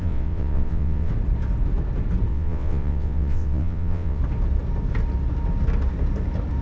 Yerevan, Arménie - Cascade complex
Cascade park is an enormous artistic complex, posed on a hill. Inside, there's a huge collection of escalators, going to the top and making drone sounds. Built during the Soviet era, Cascade is big, very big ! That's why there's so much reverb inside the tunnel.